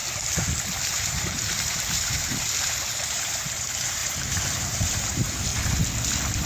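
Three urn fountains bubbling over at their tops, the water sheeting down their sides and splashing onto the pebbles below in a steady rush.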